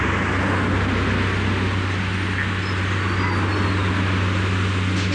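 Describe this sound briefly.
A machine running with a steady low hum, holding the same pitch throughout.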